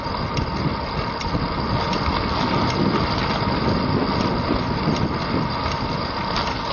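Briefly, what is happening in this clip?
Steady wind rush and road rumble from a bicycle riding along pavement, picked up by a handlebar-mounted GoPro Hero 2. The noise is loud and low throughout.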